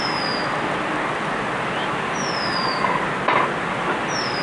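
Steady outdoor background noise. A bird gives a short, high whistle that falls in pitch, three times about two seconds apart. One sharp knock sounds about three and a half seconds in, the loudest moment.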